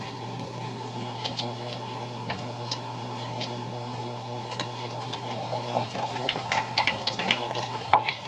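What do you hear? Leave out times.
Fish cake toast deep-frying in a wok of hot oil.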